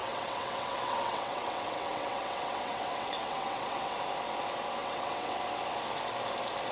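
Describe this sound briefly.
Benchtop belt sander running steadily.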